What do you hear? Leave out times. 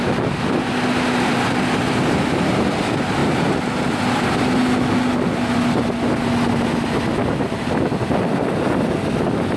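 Large farm tractors' diesel engines running as the tractors drive slowly past, with a low engine hum that rises and fades, under heavy wind noise on the microphone.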